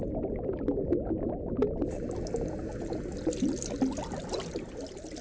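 Water sound, a steady low pouring and bubbling, slowly fading toward the end.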